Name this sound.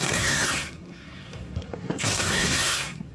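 impact wrench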